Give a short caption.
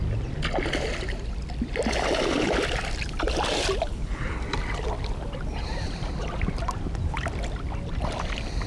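Water splashing and sloshing around a wading angler while a hooked sea bass is brought in at the surface.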